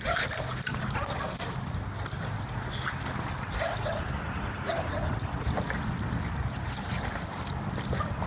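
Dog playing with a hard plastic water-weighted ball on a rope over dry grass: irregular knocks, scuffs and clicks from the ball, rope and the dog's feet, with a few short sounds from the dog itself.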